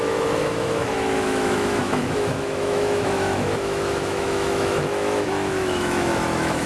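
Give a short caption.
McLaren M1B's V8 engine heard from the open cockpit, pulling hard with its pitch rising and falling several times as the car accelerates, lifts and changes gear through the corners. Wind noise rushes over the microphone throughout.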